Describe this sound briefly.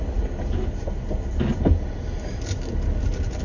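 Jeep Rubicon rolling slowly along a rough gravel track, heard from inside the cab as a steady low rumble of engine and tyres, with a few brief knocks from the bumpy road.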